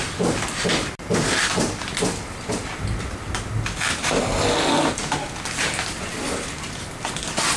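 Plastic sheeting crinkling and rustling as it is handled and smoothed over a floor, in a run of short, irregular crackles and scrapes.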